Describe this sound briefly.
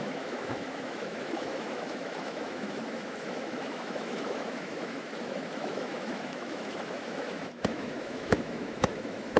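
Stream water running steadily over rocks.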